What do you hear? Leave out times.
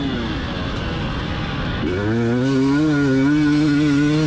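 Two-stroke KTM enduro dirt bike engine heard from on the bike.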